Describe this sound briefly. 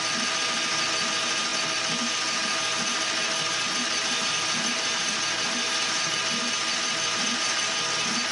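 Metal lathe running steadily while its cutting tool takes a turning cut along a metal tube: an even machine hum with several steady tones from the drive, over the hiss of the cut.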